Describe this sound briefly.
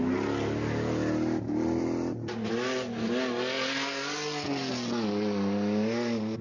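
Off-road 4x4 engines revving hard while driving over rough dirt, the pitch rising and falling with the throttle. The sound changes abruptly several times, as one vehicle's run gives way to another's.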